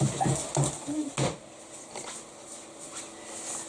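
Four short knocks and clicks in quick succession during the first second and a half, then a quiet kitchen with a faint steady hum.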